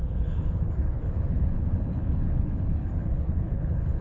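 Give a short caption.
Steady low drone of a semi-truck's engine and road rumble, heard from inside the cab while cruising at a constant slow speed.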